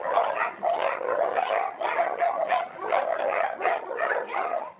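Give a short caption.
A pack of dogs barking and yipping at once, a dense, unbroken chorus of overlapping calls with some whining mixed in.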